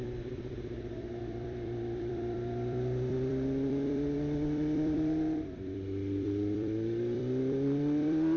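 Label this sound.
motorcycle exhaust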